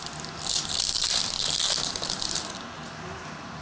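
Foil trading-card pack wrapper crinkling and tearing as it is ripped open, a rustling burst of about two seconds starting a second in.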